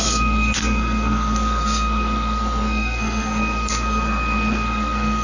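A handheld calculator's keys tapped a few times, giving a few short, soft clicks over a steady low hum and a faint high-pitched whine.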